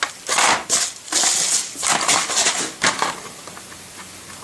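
Rustling and crackling of packaging being handled: a paper padded mailer and the cardboard-backed pack of a band saw blade. There are a few sharp bursts in the first three seconds, the loudest about half a second in, then it goes quieter.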